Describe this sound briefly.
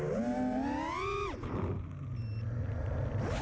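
FPV drone's brushless motors and propellers whining, the pitch sweeping up and down rapidly with the throttle.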